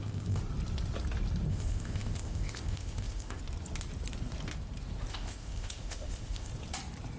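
Fireplace fire crackling, with many irregular sharp snaps and pops over a steady low rumble.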